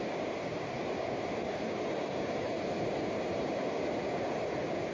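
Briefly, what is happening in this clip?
Ocean surf.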